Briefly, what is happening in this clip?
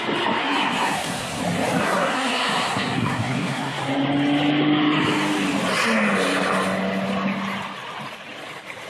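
Floodwater and rain washing along a flooded street curb in a heavy storm.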